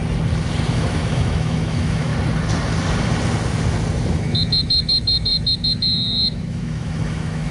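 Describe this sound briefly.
Small waves breaking and washing up a sandy beach, swelling and ebbing in slow surges over a steady low hum.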